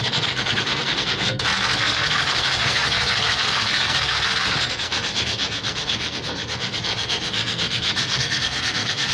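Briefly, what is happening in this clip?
Sandpaper rubbed by hand over the steel blade of a rusty pruner shear to take off rust, with a few sharp clicks along the way.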